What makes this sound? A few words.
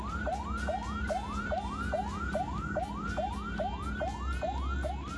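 siren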